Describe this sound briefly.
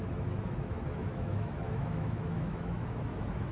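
Steady urban background rumble of traffic and city noise, with a low hum and no distinct events.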